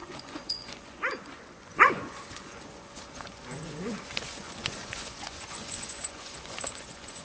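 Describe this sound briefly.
Cows close up: scattered clicks and rustles.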